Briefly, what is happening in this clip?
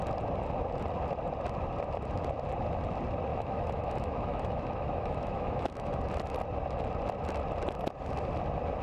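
Motorcycle riding downhill at road speed, heard as steady wind rush over an onboard camera's microphone with the engine running low underneath.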